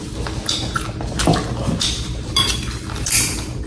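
Eating sounds: chewing grilled goat meat, with scattered short clicks and clinks of utensils and dishes. Near the end, kitchen scissors snip the meat. The loudest sound is a sharp click about three seconds in.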